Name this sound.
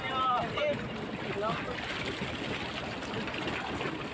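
fishing boat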